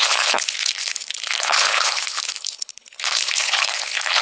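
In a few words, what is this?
slime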